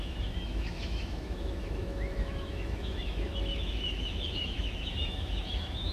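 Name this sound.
birds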